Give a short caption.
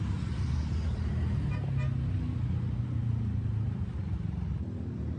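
City road traffic.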